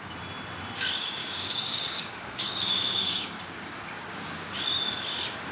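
Cockatiel chicks giving raspy food-begging calls while being hand-fed from a syringe: three drawn-out calls of about a second each, high and steady in pitch.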